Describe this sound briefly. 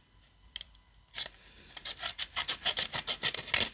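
Small paper packets and packaging being handled.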